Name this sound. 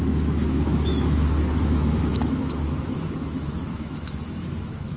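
vehicle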